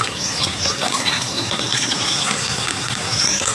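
Kayak paddle dipping into calm water, with water dripping and trickling off the blade in many small splashes. A thin high bird call sounds in the background, with a short rising chirp near the end.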